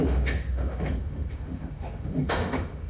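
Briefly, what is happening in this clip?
Irregular clicks, knocks and scrapes of hands working a rubber window run seal into the steel glass channel inside a square-body C10 truck door. A low steady hum runs underneath.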